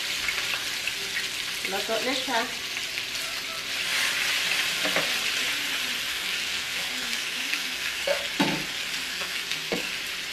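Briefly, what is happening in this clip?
Marinated chicken thighs sizzling steadily on a hot electric tabletop grill plate.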